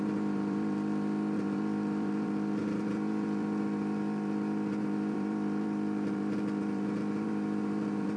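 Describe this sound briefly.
Snowmobile engine idling steadily, an even drone that holds one pitch without revving.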